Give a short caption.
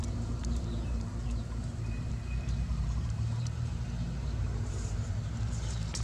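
Steady low rumble of an idling engine.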